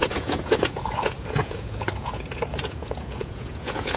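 A person chewing a mouthful of crispy fried chicken sandwich with onion rings and bacon, with quick crisp crunches that are thickest in the first second and a half and sparser after.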